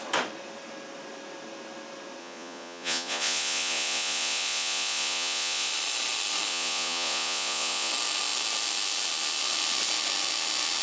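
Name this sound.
MIG welder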